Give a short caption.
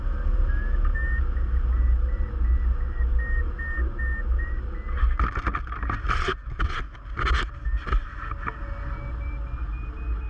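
Hang glider variometer beeping in a fast string of beeps, its pitch slowly rising and falling as the glider climbs in a thermal, over heavy wind rush on the microphone.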